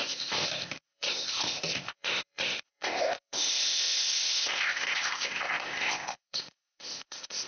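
Ghee sizzling in an aluminium kadai, heard in short snippets chopped apart by abrupt silent cuts, with a few sharp knocks and clinks of the pan. The longest, steadiest stretch of sizzling comes about halfway through.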